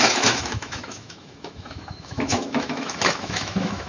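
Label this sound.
plastic wrapper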